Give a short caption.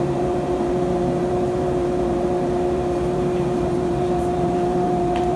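A JR East 485 series electric train standing at a platform, its onboard machinery giving a steady hum of several even tones.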